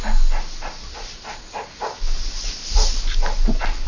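Long-coat Chihuahua panting rapidly, about four breaths a second. The panting fades out about a second in and starts again louder a little after two seconds.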